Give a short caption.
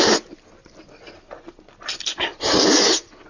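Noodles being slurped and chewed, with a handful of loud, short slurps spread through and small wet chewing clicks between them.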